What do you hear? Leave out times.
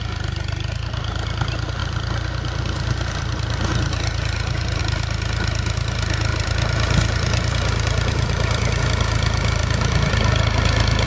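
Al-Ghazi farm tractor's diesel engine running steadily under load as it pulls a seed drill, growing louder as the tractor comes closer.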